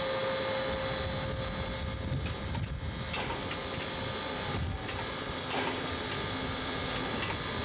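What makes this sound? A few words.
steam locomotive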